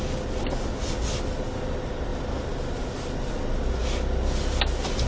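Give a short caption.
A car driving slowly over a snow-covered forest track, heard from inside the cabin: the engine and the tyres rumbling and crunching through the snow.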